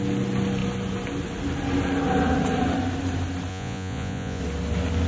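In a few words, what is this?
machine hum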